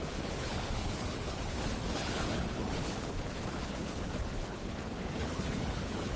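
Surf washing into a rocky tide pool: a steady rush of water noise, with a stretch of brighter splashing about one and a half to two and a half seconds in.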